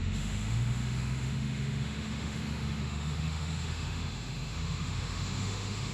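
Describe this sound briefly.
Volvo EC210B crawler excavator's diesel engine running under load as the hydraulics swing the boom and work the bucket, its pitch rising and shifting as the machine works.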